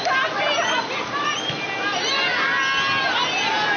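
Several high voices of spectators and players shouting and calling out across a soccer field, overlapping one another, with one drawn-out call about three seconds in. A sharp click sounds just after the start.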